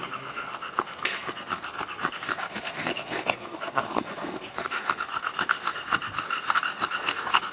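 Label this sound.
dog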